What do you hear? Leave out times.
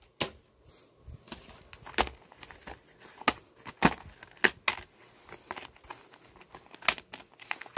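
Plastic DVD cases being handled and opened, giving irregular sharp clicks and snaps with handling noise in between.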